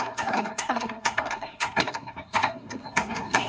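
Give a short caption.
Fast, uneven metallic clicking and clattering from a Kirloskar Varsha air-cooled diesel water-pump engine that has starting trouble, with a steady mechanical chatter underneath.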